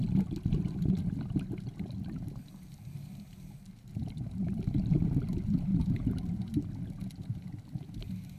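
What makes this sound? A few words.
scuba bubbles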